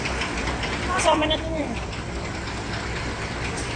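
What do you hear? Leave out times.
Bus terminal ambience: a steady low rumble of large vehicle engines under scattered voices.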